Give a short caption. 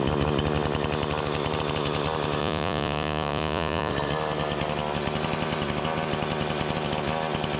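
Bilt Hard TNA-0006 58cc two-stroke chainsaw engine running on its first startup.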